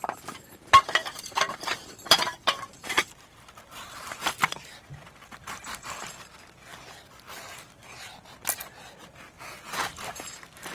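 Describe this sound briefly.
Knife being batoned through firewood.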